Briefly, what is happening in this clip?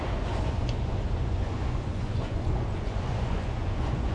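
Wind buffeting the microphone with a steady low rumble, over choppy water slapping and sloshing around steel pier pilings.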